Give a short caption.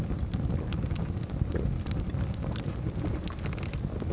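Wood fire crackling in a steel mesh fire pit, with many short scattered pops, over a steady low rumble of wind on the microphone.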